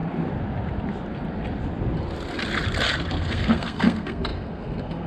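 Wind noise on the microphone over lapping water, with a crackling scrape about two and a half seconds in and two sharp knocks shortly after.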